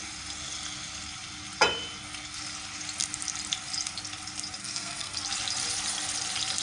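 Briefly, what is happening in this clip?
Raw beef mince sizzling as it is spooned into hot oil in a pot.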